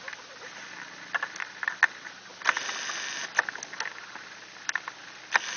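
Soft rustling of a hand stroking nursing kittens' fur and the towel beneath them, in two short spells, the first about two and a half seconds in and the second near the end, with scattered small clicks and taps between.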